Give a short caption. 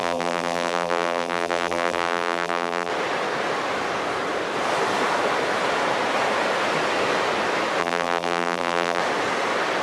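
Baltic Sea surf breaking on a sandy beach.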